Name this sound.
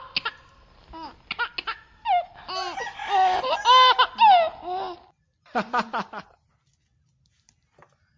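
laughter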